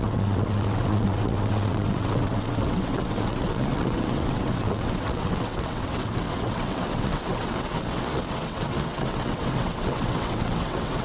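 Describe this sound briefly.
Heavy rain beating on a moving car's windshield and roof, heard from inside the car, with a steady hiss of tyres on the wet road.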